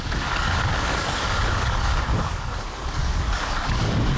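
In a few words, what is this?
skiing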